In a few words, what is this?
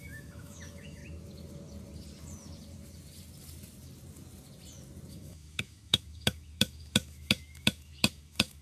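stake pounding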